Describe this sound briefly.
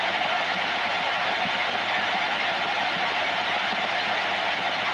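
Ranger 2995 DX CB base station receiving on channel 17 (27.165 MHz AM), its speaker giving a steady hiss of open-channel noise.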